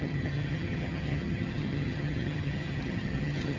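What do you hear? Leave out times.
Freight train cars rolling past close by, a mix of coil cars, open hoppers, a boxcar and tank cars, giving a steady heavy rumble of steel wheels on rail. A thin, steady high-pitched tone runs over the rumble.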